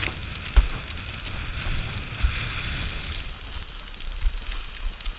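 Windsurfing at speed: wind buffeting the action camera's microphone over the hiss and rush of water spray along the board, with a few dull thumps, the loudest about a second in.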